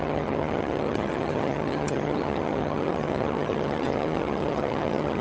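Fast river current rushing steadily over shallow riffles, an even wash of moving water.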